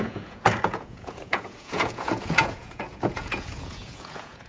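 Truck grille inserts being set into a cardboard box: a string of light knocks and rustles.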